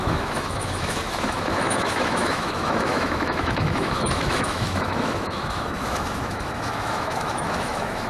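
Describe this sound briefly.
A bicycle being ridden, heard from the GoPro riding along on it: a steady rush of road noise with many small rattles and knocks from the bike and its load.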